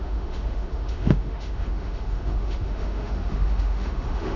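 A car seat cover being pulled and pressed down over a seat: light rustles and clicks over a steady low rumble, with one thump about a second in.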